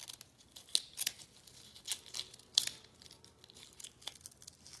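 Scissors snipping into a dry, papery silk moth cocoon (Polyphemus moth): a series of irregular sharp snips with crinkling and tearing of the cocoon wall.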